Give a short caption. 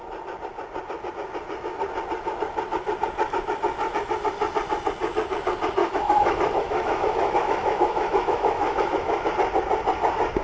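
Model railway locomotive and train rumbling along the track.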